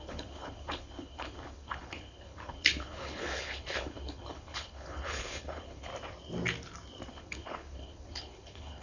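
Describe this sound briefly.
Close-up eating sounds: a man chewing a mouthful of rice and pork curry, with soft clicks and smacks as his fingers squish and mix rice and curry on the plate.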